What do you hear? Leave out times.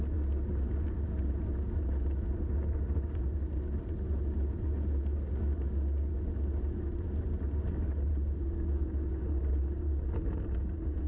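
Steady low rumble of wind buffeting the microphone and road noise from a bicycle riding downhill.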